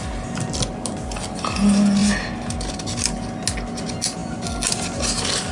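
Small, sharp clicks from a sheet of paper planner stickers being handled and picked at, about four of them in the second half.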